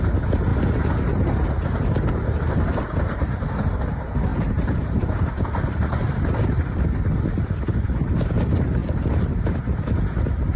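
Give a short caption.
Passenger train running at speed, heard from the side of a coach: a steady rumble of wheels on rail mixed with wind on the microphone.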